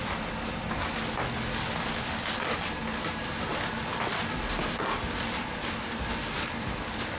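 Steady hum of a running heat-recovery ventilation unit, with a few sharp clicks and knocks as its parts are handled during reassembly.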